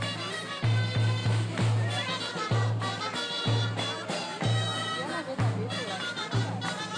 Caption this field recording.
Dia de Festa Major en Sant Bartomeu. Los grallers acompañan a los gigantes desde la parroquia municipal hasta la Plaça del Casal.